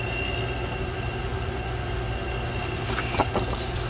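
Steady low background hum, with a faint rustle of paper cards being handled about three seconds in.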